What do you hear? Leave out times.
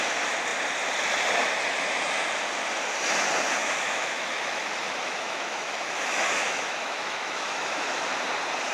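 Small waves breaking and washing up onto a sandy beach.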